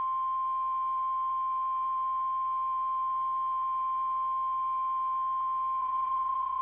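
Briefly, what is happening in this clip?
Broadcast line-up test tone: a steady 1 kHz sine tone played with colour bars to set audio levels. It holds one unchanging pitch at a constant loud level, with a faint low hum beneath it.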